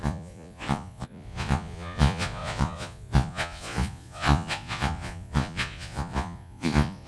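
Basketballs being dribbled hard on a concrete street: a quick, uneven run of sharp bounces, several a second.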